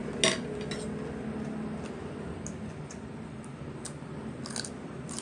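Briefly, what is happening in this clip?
Close-up eating sounds: chewing and a few sharp crisp clicks from biting raw white radish and a metal spoon touching the plate.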